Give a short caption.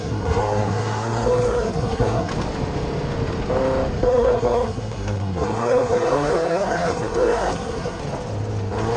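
Cosworth engine of a Fiesta Proto 4x4 off-road prototype under hard driving, heard from inside the cockpit, climbing in pitch through the revs again and again and dropping back sharply at each gear change or lift of the throttle.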